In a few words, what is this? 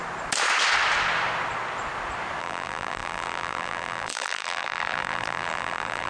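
rifle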